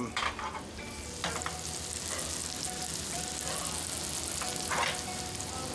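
Banana slices frying in melted butter in a frying pan, a steady sizzle as they cook down and soften, with a few sharp knocks scattered through it.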